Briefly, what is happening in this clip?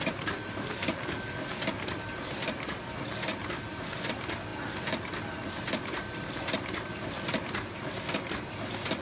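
Heidelberg GTO 52 four-colour sheetfed offset press running, its feeder and cylinders clattering in a steady, even rhythm of clicks over a continuous mechanical hum.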